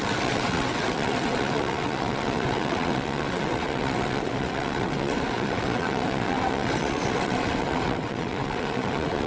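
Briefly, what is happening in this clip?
TLK passenger train carriage rolling slowly along the track: a steady rumble and rattle of the wheels on the rails, heard from inside the moving train.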